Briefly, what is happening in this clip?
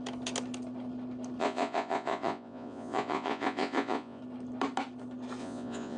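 Capsule espresso machine running with a steady pump hum, broken early on by short trains of rapid clicking and later by a hissing stretch while milk is steamed.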